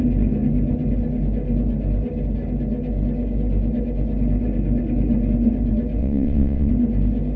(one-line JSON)
{"title": "Kaliningrad, Russia, advertising board", "date": "2019-06-07 11:45:00", "description": "contact microphone on a base of mechanical advertising board", "latitude": "54.71", "longitude": "20.51", "altitude": "2", "timezone": "Europe/Kaliningrad"}